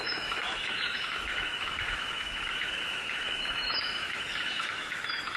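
Outdoor bird chorus: a steady, dense high chorus with scattered sharp clicks and a few brief, high whistled notes.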